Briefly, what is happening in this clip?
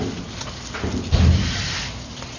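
Freshwater eels sizzling on a wire grill over glowing charcoal, with dripping fat popping and crackling on the coals.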